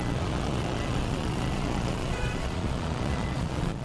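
Dense street traffic heard from a moving car, a steady rumble of engines and tyres, with a short horn toot about two and a half seconds in.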